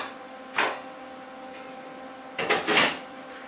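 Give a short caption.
Scattered metal clinks and clanks as a hand-operated rod bender clamped in a vise is reset and worked to bend steel rod.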